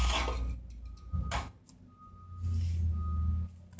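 A steel trowel scrapes across the wet concrete on top of a steel block mold, and a knock follows about one and a half seconds in, with another near the end. Behind it a reversing alarm beeps three times, a steady tone about a second apart.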